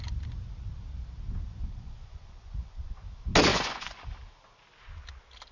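A single .308 Remington 5R rifle shot about three seconds in, its report trailing off briefly. Wind buffets the microphone with a low rumble around it.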